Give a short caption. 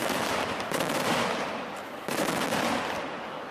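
Aerial fireworks shells bursting.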